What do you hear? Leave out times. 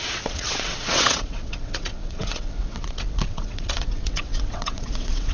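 Scattered clicks, clinks and rustling of dishes and steamed oyster shells being handled.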